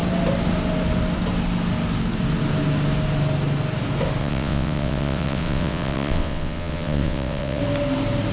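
An ocean racing yacht's hydrogenerator running under sail, giving a steady whine with a low hum beneath it over a constant rush of water and air noise.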